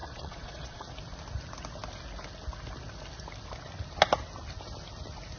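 Thick butter chicken gravy of tomato, onion and cashew paste bubbling at a simmer in a pan, with a steady run of small pops and one louder click about three and a half seconds in.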